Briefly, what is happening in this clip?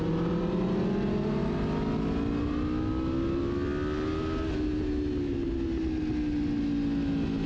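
Aprilia RSV4 Factory's V4 engine heard from the rider's seat, its pitch climbing under acceleration and dropping back several times.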